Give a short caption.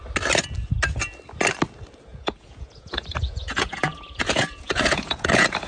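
Rock hammer striking and chipping at stone and packed soil around a geode: a run of sharp, irregular strikes and cracks, some with a short metallic ring.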